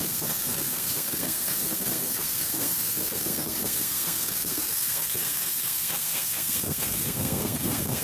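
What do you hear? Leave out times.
Steam-hauled train running, heard from a carriage window: steady hiss and rush of steam, with wind on the microphone.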